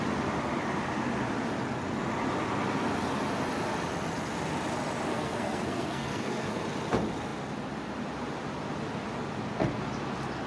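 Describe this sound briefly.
Steady road traffic noise, a continuous rush of passing cars.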